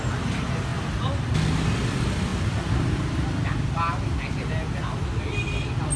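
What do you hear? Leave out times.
Steady street traffic noise of passing motorbikes and cars, a constant low rumble with an occasional horn toot, and people talking in the background.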